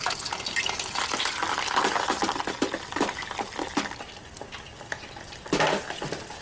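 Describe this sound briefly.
Food frying in hot oil.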